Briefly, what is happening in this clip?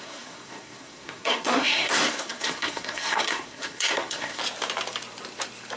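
Light handling noise.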